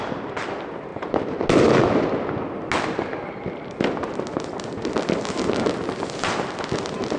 Berlin: Vermessungspunkt Maybachufer / Bürknerstraße - Klangvermessung Kreuzkölln ::: 01.01.2011 ::: 00:19